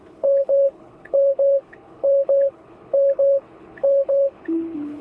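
Tesla Model S alert chime beeping in repeated pairs, about one pair a second. It keeps on after Autopilot has made an emergency stop because its hands-on-wheel warnings were ignored, and will not stop until Autopilot is disengaged. Near the end a lower two-note falling tone sounds, over faint road noise inside the cabin.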